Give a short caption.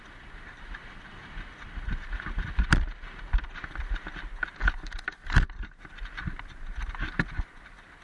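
Mountain bike ridden fast down a dirt downhill trail, heard from the rider's action camera.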